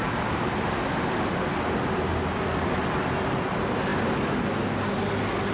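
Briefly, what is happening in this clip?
Steady road traffic noise, a continuous wash of passing vehicles.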